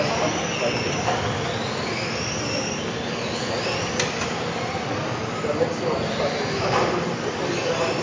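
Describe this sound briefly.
Several 1:10 electric RC touring cars racing, their motors whining up and down in pitch over and over as they accelerate and brake through the corners, over a hum of voices in the hall.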